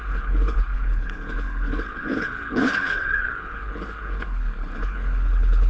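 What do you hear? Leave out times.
Dirt bike engine running steadily with a few brief revs.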